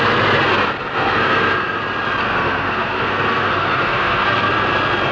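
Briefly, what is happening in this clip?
An engine running steadily.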